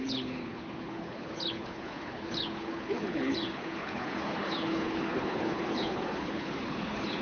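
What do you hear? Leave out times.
Street sounds.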